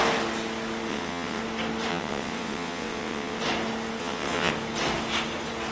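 Kobelco SK160 hydraulic excavator running with a steady hum while its steel bucket digs gravel out of an open-top steel gondola rail car. There is a loud scrape and clatter of rock right at the start, and more scrapes around three and a half to four and a half seconds in.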